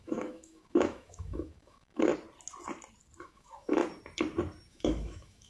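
Close-miked mouth chewing crispy fried chicken: irregular short, sharp crunches and mouth clicks, about one or two a second.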